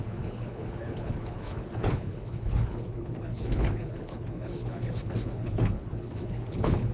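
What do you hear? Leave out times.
Historic cable-hauled funicular car running up its track, heard from on board.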